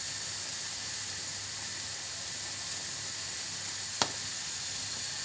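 Potato fritter frying in butter and oil in a nonstick pan on the lowest heat, a steady quiet sizzle. A single sharp click about four seconds in.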